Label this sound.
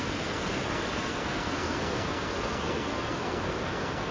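river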